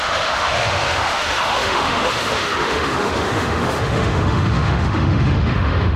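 Twin-engine Boeing Super Hornet jet taking off and climbing away, a loud steady jet roar whose deep rumble grows stronger in the second half before it cuts off suddenly at the end.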